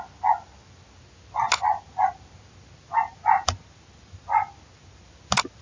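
A dog barking faintly in short yaps, in quick runs of three or four with pauses between, and a couple of sharp computer-mouse clicks among them.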